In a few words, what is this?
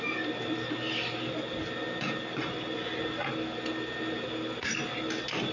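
sewing machine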